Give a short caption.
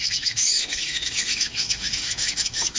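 Male olive-backed sunbird singing: high, rapid rolling trills and sharp chirps, in long runs broken by short pauses.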